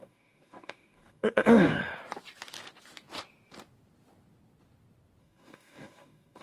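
Glossy magazine pages being leafed through by hand: scattered rustles and flicks of paper, with one louder sweeping rustle of pages about one and a half seconds in.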